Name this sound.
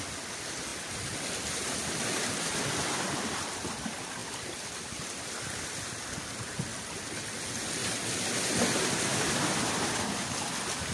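sea waves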